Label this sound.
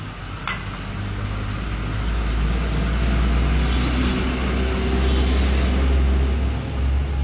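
vehicle engine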